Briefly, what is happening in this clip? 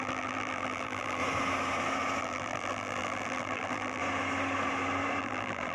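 Diesel engine of a Hyundai crawler excavator running steadily as the arm and bucket work, with a higher whine that rises and falls several times.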